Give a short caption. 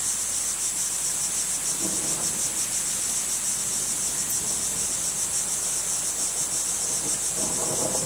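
Crickets chirring in a dense, steady high-pitched chorus with a fine rapid pulse.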